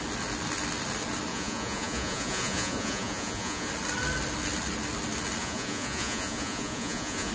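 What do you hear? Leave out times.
Automatic arc welding machine welding the seam of a stainless steel water heater tank, the arc giving a steady, even hiss with a faint hum underneath.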